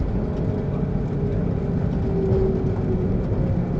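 Mitsubishi Crystal Mover rubber-tyred automated people mover running along its guideway, heard from inside: a steady low rumble with a faint whine from the IGBT-VVVF traction drive.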